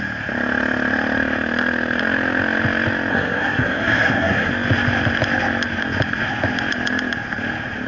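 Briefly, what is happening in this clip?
Dirt motorcycle engine running steadily under way, heard from on board the bike.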